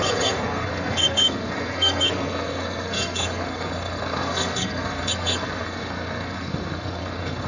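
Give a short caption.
Diesel tipper lorry's engine running as it manoeuvres.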